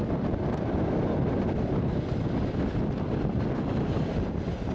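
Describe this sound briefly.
Wind buffeting a microphone held out of the open window of a moving passenger train carriage, a steady rushing noise over the low rumble of the train running on the rails.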